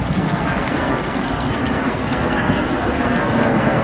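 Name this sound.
ambient noise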